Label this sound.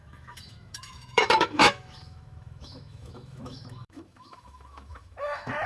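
pot lid, rooster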